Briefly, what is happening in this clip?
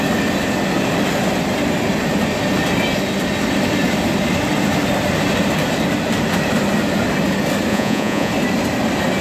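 Freight train's cars, open-top hoppers and gondolas, rolling past close by: a loud, steady rumble of steel wheels on rail.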